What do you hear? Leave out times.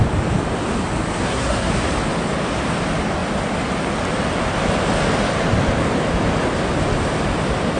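Surf and choppy sea washing steadily, with wind gusting across the microphone in low rumbles a few times.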